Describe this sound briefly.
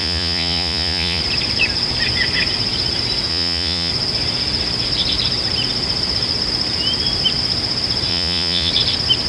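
Steady high-pitched insect drone, with scattered bird chirps and whistles over it that come in small clusters several times.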